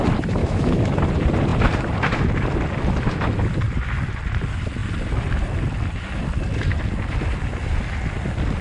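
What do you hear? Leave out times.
Wind buffeting the microphone of a helmet-mounted action camera during a mountain-bike descent, with the rush of tyres over a dirt trail and clattering knocks from the bike over rough ground.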